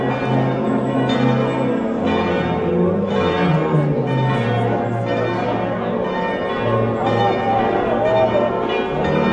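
Church bells ringing, struck over and over in a continuous peal.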